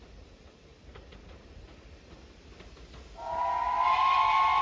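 Steam locomotive's whistle sounding once, a chord of several notes, starting about three and a half seconds in and still blowing at the end.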